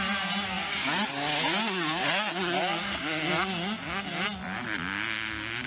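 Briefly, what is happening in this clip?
Engines of small youth motocross bikes revving up and easing off as two or more race over the dirt track, the pitch swinging up and down with each throttle change.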